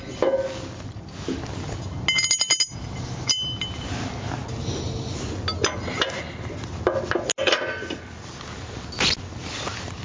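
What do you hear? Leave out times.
Steel weight-distribution hitch brackets, bolts and nuts clinking and knocking as they are handled and fitted onto the trailer frame. A few ringing metallic clinks come first.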